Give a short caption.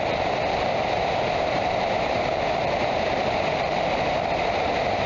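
Steady rush of airflow over a camera mounted on the outside of an ASK 21 glider in gliding flight, an even, unbroken noise with a faint thin whistle above it.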